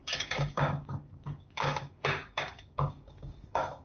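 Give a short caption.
Irregular short clinks and taps from a steel plate as hands press and spread gram-flour dhokli dough flat in it.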